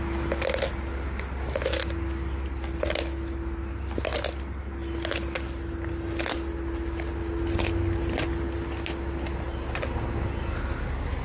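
A large Lycan Shepherd dog crunching through a whole frozen raw fish, with a sharp bite-and-crunch about once a second over a steady low hum.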